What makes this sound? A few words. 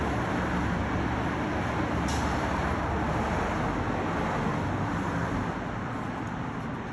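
garbage truck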